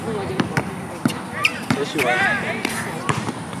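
A basketball dribbled on a hard outdoor court: about half a dozen sharp bounces at uneven spacing as the player moves with the ball.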